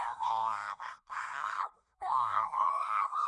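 A person's high-pitched screaming in two long cries. The first starts at once and breaks off a little before two seconds in; the second starts just after and warbles up and down.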